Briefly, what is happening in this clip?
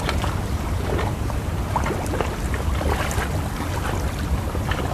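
Choppy estuary water lapping and splashing against a concrete quay edge, many small splashes over a constant wash. A steady low wind rumble on the microphone runs underneath.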